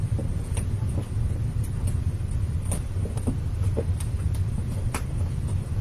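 Light rustling and a scattering of small taps and clicks from die-cut paper cutouts being handled and pressed into place with foam dots, over a steady low hum.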